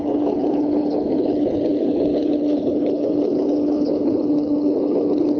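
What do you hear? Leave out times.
Small electric drive of a radio-controlled model machine running steadily: a constant whine over a rattling clatter.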